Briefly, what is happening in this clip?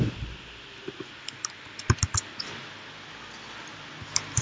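Typing on a computer keyboard: irregular single keystrokes and short clusters of sharp clicks.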